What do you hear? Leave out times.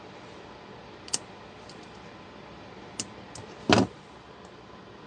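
Scattered small clicks and taps of plastic PTFE tube fittings and flush-cut pliers being handled and set down on a work mat.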